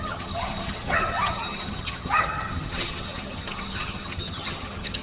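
Cattle walking on a concrete lane, their hooves clopping faintly, with three short high-pitched calls.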